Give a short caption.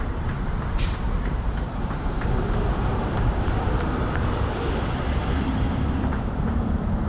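Street traffic: motor vehicle engines running and passing.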